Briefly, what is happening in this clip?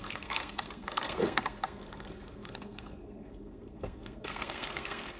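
Plastic grocery bags and wrapping crinkling and rustling as groceries are unpacked and handled, in irregular bursts.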